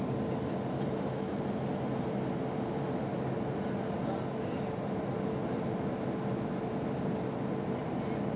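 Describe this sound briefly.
Steady jet cabin noise inside a Boeing 767 descending on approach: the even rush of airflow and turbofan engines, with a few held humming tones over it.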